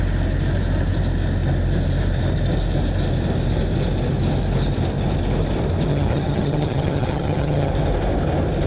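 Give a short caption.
YuMZ-6 tractor's four-cylinder diesel engine running steadily.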